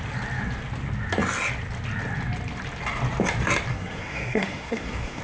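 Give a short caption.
Metal spatula stirring thick egg curry gravy in a steel kadhai, scraping and clinking against the pan's side several times, over the steady sizzle of the simmering gravy.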